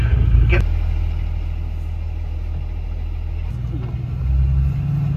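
Steady low engine and road rumble heard from inside a moving tour bus, its character shifting slightly about a second in and again near the four-second mark.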